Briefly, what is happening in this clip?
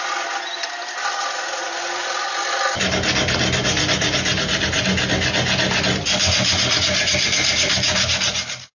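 Wooden hammer handle being hand-sanded with sandpaper: fast back-and-forth rubbing strokes.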